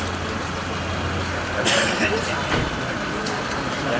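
A car engine idling with a steady low hum under crowd voices, and a couple of sharp clicks near the middle.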